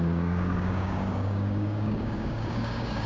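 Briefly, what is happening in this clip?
Heavy road traffic with diesel trucks driving past.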